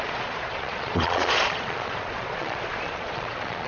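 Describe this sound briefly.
River water running steadily, with a few short splashes.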